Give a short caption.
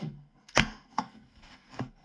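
Hard plastic tool carrying case being handled and set on a wooden bench.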